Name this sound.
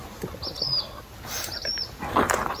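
bird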